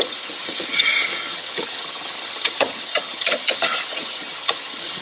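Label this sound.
steering column parts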